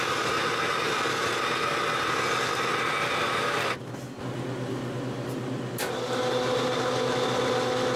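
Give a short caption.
Milling machine spindle running steadily with a constant hum while drilling.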